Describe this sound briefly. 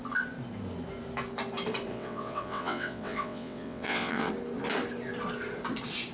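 Scattered light clinks and taps of hard objects, like dishes or metal being handled, over a steady low hum.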